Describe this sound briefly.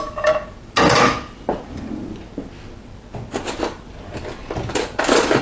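Spatula scraping and knocking against a frying pan.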